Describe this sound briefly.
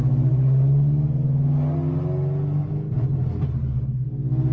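Acura Integra's four-cylinder engine accelerating through the gears: the revs climb, fall away at each of about three upshifts.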